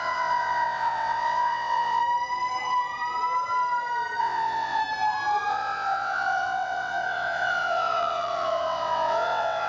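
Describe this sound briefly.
Several fire-engine sirens sounding at once as a column of fire trucks drives past.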